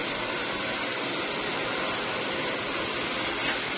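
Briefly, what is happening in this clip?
Steady whooshing background noise, like a running fan.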